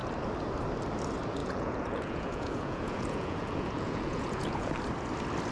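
Steady rush of flowing river water, with wind rumbling on the microphone. A single short knock about four and a half seconds in.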